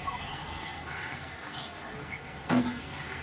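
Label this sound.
crow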